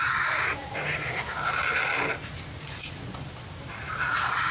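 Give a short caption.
Black felt-tip marker drawing on paper: a faint scratchy rubbing in four long strokes with short pauses between, and a couple of light ticks in the longest pause.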